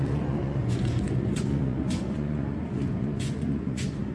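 Steady low machine hum in a workshop, with about six short scuffing clicks at irregular intervals.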